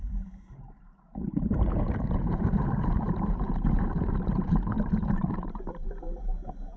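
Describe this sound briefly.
Scuba diver breathing underwater through an open-circuit regulator, about four breaths in all.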